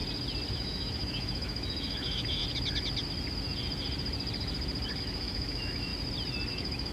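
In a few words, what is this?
birds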